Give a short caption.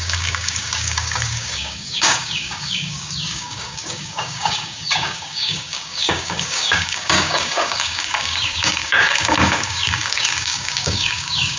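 Shredded salted fish frying in hot oil in a wok.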